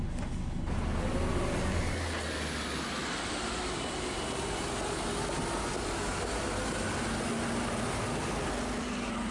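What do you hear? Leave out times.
Volvo B5LH hybrid double-decker bus heard from inside on the move: a steady low drivetrain hum with body rattles.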